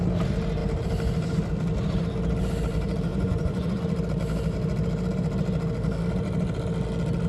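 12-horsepower Hangkai outboard motor running steadily, a constant low drone with an even hum. There is one light knock near the end.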